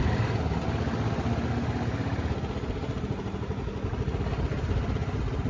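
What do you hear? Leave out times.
Motorcycle engine running steadily as the bike is ridden along the road, heard from the rider's seat.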